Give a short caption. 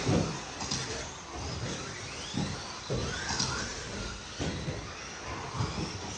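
Several electric RC stadium trucks with 13.5-turn brushless motors racing on a carpet track: motors whining up and down in pitch as they accelerate and brake, with frequent sharp knocks and clatters.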